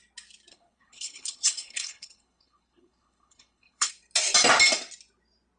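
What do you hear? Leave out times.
Dishes and metal cutlery being hand-washed in a stainless steel sink: irregular bursts of clattering and clinking with water splashing, separated by quiet pauses.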